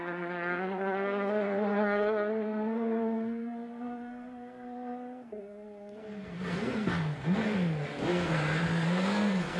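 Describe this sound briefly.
Several rally cars at full throttle on a gravel stage, passing one after another. Their engines rev high, dropping and climbing again with gear changes and lifts, while loose gravel scrabbles and sprays under the tyres.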